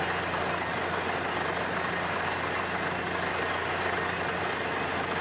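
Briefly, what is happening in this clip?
Truck-mounted borewell drilling rig running steadily under load as it drills, with water and rock cuttings blasting out of the hole around the drill pipe. A loud, continuous roar with a steady low hum and a slow regular pulsing underneath.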